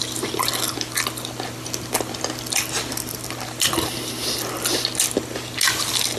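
Close-up eating sounds of fried battered seafood: chewing with several sharp, irregular crunches as the crispy coating is bitten.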